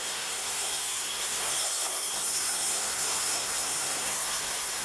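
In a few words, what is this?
hiss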